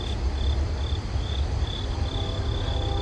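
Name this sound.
cricket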